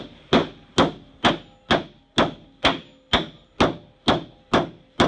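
Steady, evenly paced hammer blows, about two a second, each a sharp strike with a short ringing tail.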